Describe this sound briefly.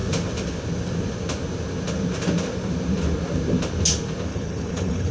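Driver's cab of an NS ICM electric intercity train running along the line: a steady low rumble and hum with scattered clicks and rattles.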